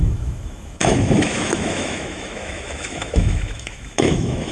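Two loud splashes, one about a second in and another about three seconds later, each a sudden crash of water into a swimming pool that dies away over a second or so, as people jump into it. A dull thump comes right at the start.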